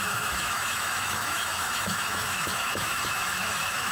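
Tap water running steadily, rinsing toothpaste and slime out of a blanket under the faucet, with a few faint knocks around the middle.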